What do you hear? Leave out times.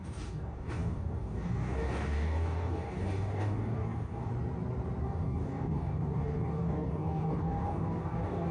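TECO Line streetcar, a replica Birney car, heard from inside the front cab.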